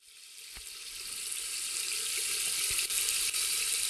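A steady high-pitched hiss with no tune or voice in it, fading in over the first second and a half, with two faint low thumps.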